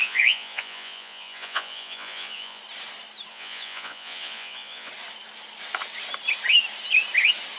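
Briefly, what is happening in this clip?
Small birds chirping in quick clusters of short calls, coming and going.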